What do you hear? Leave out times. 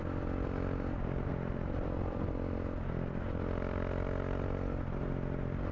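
Bajaj Dominar 400's single-cylinder engine running through an Akrapovic slip-on muffler, with the catalytic converter replaced by a resonator, cruising at highway speed. The exhaust note holds a steady pitch that dips and rises slightly with small throttle changes.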